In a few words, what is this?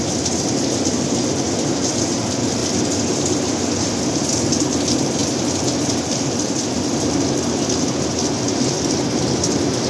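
rain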